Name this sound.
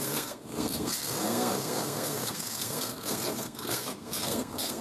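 die grinder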